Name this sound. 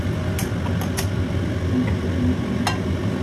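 kitchenware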